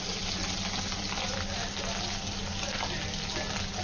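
Fish roe sizzling and crackling as it fries in hot oil in a wok, with a spatula in the pan at first. Sharp pops run through the hiss, the loudest about two and three seconds in, over a steady low hum.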